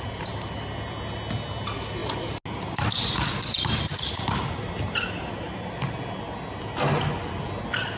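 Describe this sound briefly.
Basketball dribbled on a hardwood gym floor, with irregular bounces in bunches, and sneakers squeaking briefly on the floor as the player cuts.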